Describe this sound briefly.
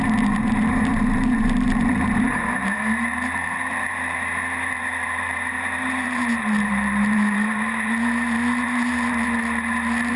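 Mini jet boat's engine running under way, its pitch rising and dipping again and again as the throttle changes.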